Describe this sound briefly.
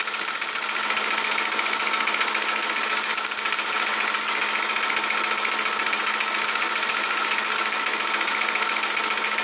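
Steady mechanical running noise: an even hiss with a constant low hum and a few fixed tones, unchanging throughout.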